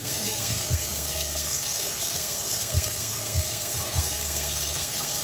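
Kitchen sink tap running steadily while hands are washed under it, with a few soft low thumps.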